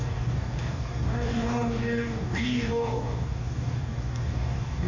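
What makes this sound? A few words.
male voice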